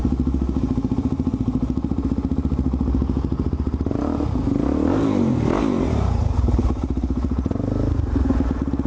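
Suzuki DR-Z400SM supermoto's single-cylinder four-stroke engine running at low road speed, with the revs rising and falling about halfway through.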